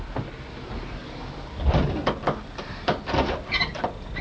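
A wooden door being closed: a thud about two seconds in, then a run of quick clicks and knocks.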